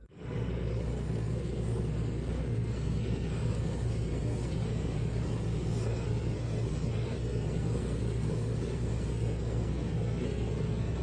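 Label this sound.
ship engine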